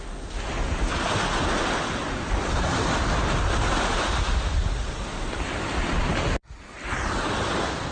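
Small waves washing up a coarse sand beach and drawing back, one long swell building and fading, with wind rumbling on the microphone. The sound cuts out abruptly about two-thirds of the way through, then the surf comes back more quietly.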